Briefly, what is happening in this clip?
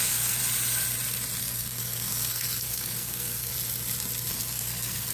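Swordfish steak frying in oil in a cast-iron skillet: a steady sizzle.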